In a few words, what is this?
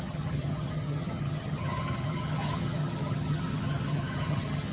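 rumble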